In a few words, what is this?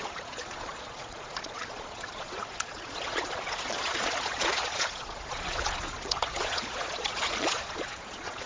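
water lapping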